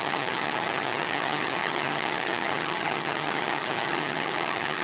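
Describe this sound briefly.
A steady, even rushing background noise.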